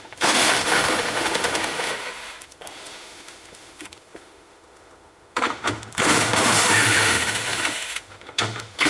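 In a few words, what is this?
impact driver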